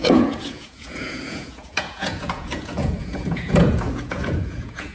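Steel pry bar scraping and knocking against a front disc-brake caliper and rotor as it is levered to push the caliper piston back. Uneven small scrapes and clicks, with one sharp metal click about two seconds in.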